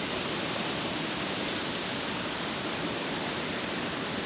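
Steady, even rushing noise, without distinct events or changes.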